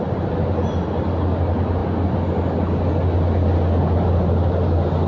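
Low, steady rumble of a distant engine that swells over a few seconds and fades near the end.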